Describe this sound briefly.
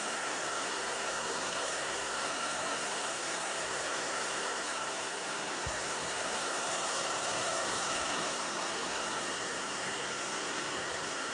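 Handheld hair dryer running steadily.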